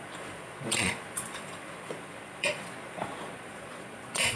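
Three short, sharp mouth sounds of eating by hand: sucking and smacking as the last bits of meat are pulled off a fish bone.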